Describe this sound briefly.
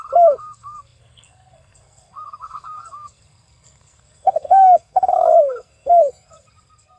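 A spotted dove and a zebra dove cooing in turn.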